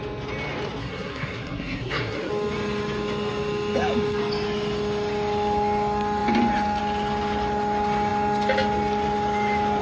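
A steady motor hum made of several held tones, a lower one joining about three seconds in and a higher one about six seconds in, with a few faint clicks.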